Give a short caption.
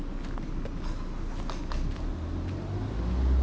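Wind buffeting a small action-camera microphone that has no wind cover, over road traffic.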